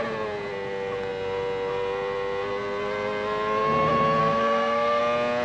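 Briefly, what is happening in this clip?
Hart 3.0-litre V10 of a 1999 Arrows Formula 1 car heard onboard at high revs, a high, steady whine.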